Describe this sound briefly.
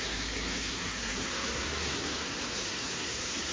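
Steady hiss of rain and tyres on a wet city road.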